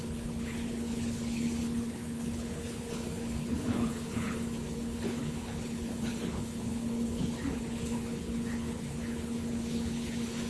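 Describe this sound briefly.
A steady mechanical hum at one pitch, with a few light clicks and scuffs as the dogs move about on the hard floor.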